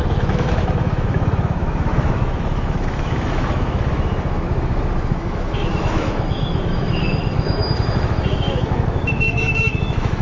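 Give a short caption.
Road traffic with a steady low rumble of engines and road noise throughout.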